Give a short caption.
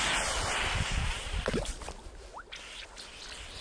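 Lit firecracker fuse hissing.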